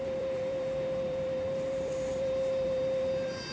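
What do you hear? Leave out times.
A steady high-pitched hum holding one pitch throughout.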